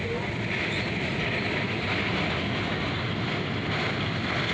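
Indian Railways express passenger train running at speed, heard from an open coach door: a steady, loud running noise of the wheels on the rails, with the rush of air past the coach.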